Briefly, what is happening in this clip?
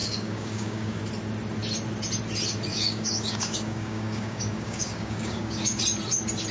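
Lovebird chirping in quick, high-pitched clusters of notes, with pauses between the clusters, over a steady low hum.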